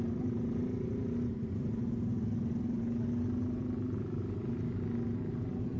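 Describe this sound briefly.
A vehicle engine running steadily under low road rumble, heard from on board while moving through traffic; its tone wavers slightly with the throttle.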